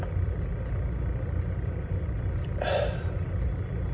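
A man takes one audible breath, like a sigh, about three seconds in, over a steady low hum.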